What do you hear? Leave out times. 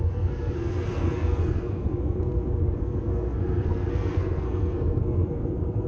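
Steady wind rumble over the microphone of a camera riding on a road bike in motion.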